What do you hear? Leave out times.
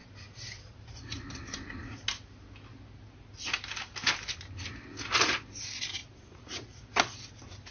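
Paper pages of a handmade junk journal turned and handled by hand: a series of short, irregular paper rustles and flaps with quiet gaps between them.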